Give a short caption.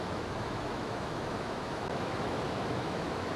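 Ocean surf breaking and washing up the beach.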